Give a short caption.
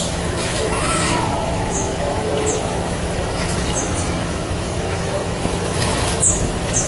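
Small songbirds chirping.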